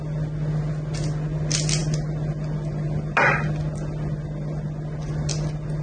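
Wooden spoon scooping soft cornmeal dough out of a glass bowl and setting it on a parchment-lined baking tray: faint scrapes and squishes, with one sharper knock about three and a half seconds in.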